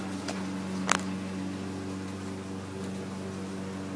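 A steady low machine hum, with a few light clicks, the clearest about a second in, as a sharpened lawn mower blade is handled onto a cone blade balancer.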